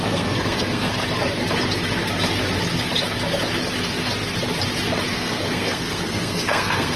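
Aquarium filter water running and splashing steadily, with a low steady hum underneath and one brief louder splash about six and a half seconds in.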